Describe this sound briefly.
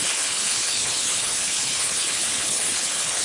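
Angle grinder with a cutting disc slicing through the thin steel shell of a fire extinguisher: a loud, steady hiss of the cut over a high whine.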